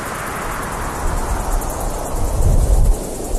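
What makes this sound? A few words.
ambience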